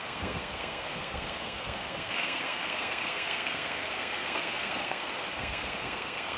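Fast mountain stream rushing and splashing over rocks and small cascades, a steady loud rush of water whose tone shifts about two and a half seconds in, with a low bump about half a second in.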